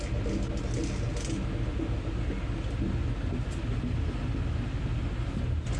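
A steady low rumble with light rustling; the sound changes abruptly near the end, turning brighter and hissier.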